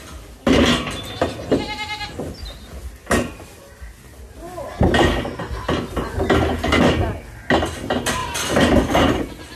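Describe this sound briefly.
Hungry young calves bawling again and again for their milk.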